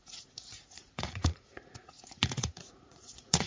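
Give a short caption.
Sports trading cards being handled and flipped through one after another: a string of faint, irregular clicks and rustles.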